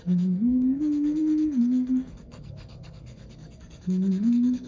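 A person humming a slow wordless tune in two short phrases of held notes stepping up and down. Faint scratching of a felt marker on paper sits underneath.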